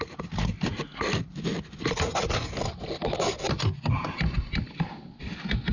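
Irregular small clicks, knocks and scraping from handling parts and the camera up under the dashboard by the brake pedal, growing sparse near the end.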